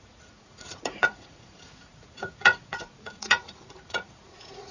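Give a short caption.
Metal clinks and knocks, some with a brief metallic ring, as a motorcycle drive shaft and swinging arm are handled and fitted.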